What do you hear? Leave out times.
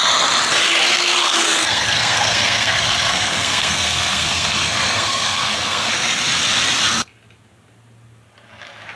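HO scale model locomotive running along the track.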